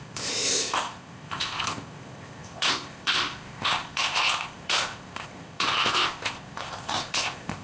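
Small six-sided dice clicking together as a hand picks them up one or a few at a time off a gaming mat: a dozen or so sharp, separate clicks, coming faster near the end.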